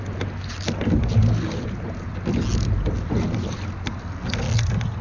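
Canoe paddle strokes: a single-blade paddle dipping and pulling through the water in a steady rhythm, with a splash on each stroke. Under it runs a constant low rush of water and wind on the microphone.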